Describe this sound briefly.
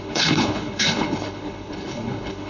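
A metal spoon stirring chopped meat and vegetables in a large stainless steel stockpot, knocking and scraping against the pot's side in about half a dozen sharp clinks at irregular intervals.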